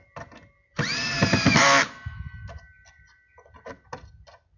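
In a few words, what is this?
cordless drill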